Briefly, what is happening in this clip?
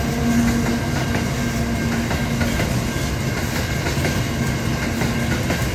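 Aurizon minerals freight train's wagons rolling past in a steady, continuous rumble.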